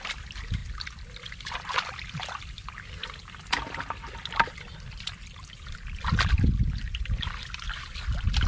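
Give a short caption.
Hands splashing and scooping through shallow muddy water, with trickling and sloshing and a few dull low thumps.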